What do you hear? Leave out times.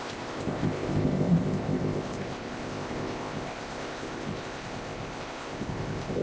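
Heavy rain falling in a dense, steady hiss.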